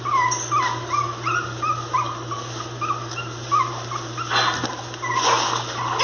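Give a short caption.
Miniature pinscher puppies whimpering.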